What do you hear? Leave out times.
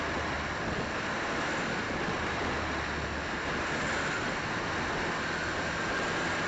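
Suzuki Swift race car at racing speed: its engine running steadily under a loud, constant roar of wind and road noise on a low-mounted onboard microphone.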